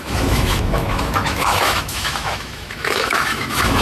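Plastic blister packaging and cardboard backing of a Hot Wheels car crinkling and tearing as it is opened by hand, with louder crackles near the middle and again near the end.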